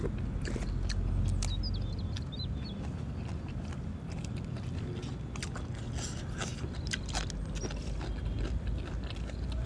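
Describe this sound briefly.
Close-up eating sounds: crunching and chewing of food with scattered clicks and smacks, over a steady low rumble.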